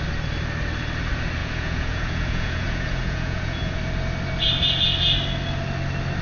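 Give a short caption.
Taxi engine and road noise heard from inside the cabin, a steady low rumble.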